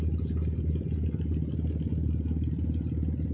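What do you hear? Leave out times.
A motor engine running steadily with a constant low hum.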